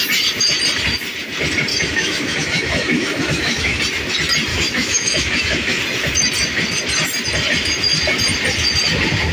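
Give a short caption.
Loaded coal freight wagons rolling past close by, their wheels clattering steadily over the rail joints.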